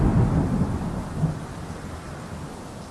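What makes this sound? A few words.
thunder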